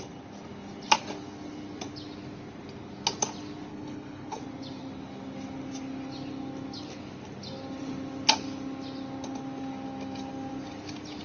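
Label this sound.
tiller handlebar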